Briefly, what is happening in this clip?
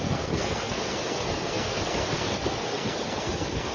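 Steady loud rush of a tall waterfall and the white-water stream below it running over rocks, with wind buffeting the microphone in low rumbles.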